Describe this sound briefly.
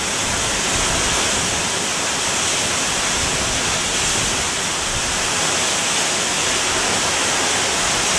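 Waterfall falling onto rocks and into a pool: a steady rushing hiss of water.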